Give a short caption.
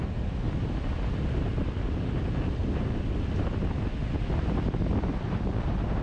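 Steady wind rumble buffeting the microphone of a 4x4 driving along a sand beach, with breaking surf mixed in underneath.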